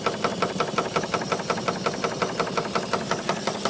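Stuart 5A model steam engine running steadily under steam, its beats coming in a fast, even rhythm.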